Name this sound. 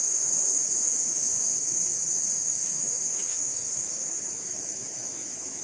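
insects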